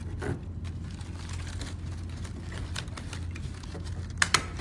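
Scrapbook paper rustling as a paper snowflake is handled, then a handheld stapler clacking through the paper, with a few sharp clicks and two loud strokes near the end.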